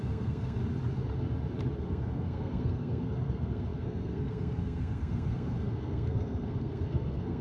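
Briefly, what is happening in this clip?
Turboprop airliner's engines droning steadily, heard from inside the cabin on final approach.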